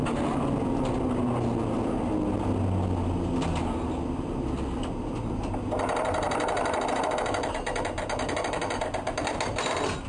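Historic tram under way, heard from its cab: a low motor hum mixed with wheel noise on the rails. About six seconds in this gives way to a fast, even mechanical rattle.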